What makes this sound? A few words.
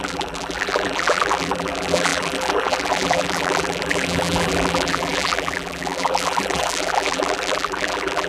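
water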